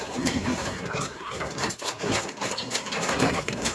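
Caged Texas quail giving soft, low calls, with a brief higher chirp about a second in, over scattered short clicks and scratches from the birds on the wire-mesh floor.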